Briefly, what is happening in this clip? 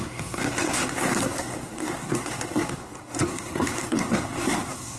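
Plastic model kit handling.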